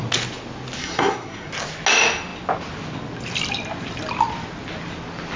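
A few scattered knocks and clinks in a room. The loudest is a sharp clink with a brief ring about one and a half seconds in.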